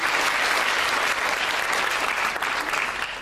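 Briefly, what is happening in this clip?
Audience applauding, many hands clapping together.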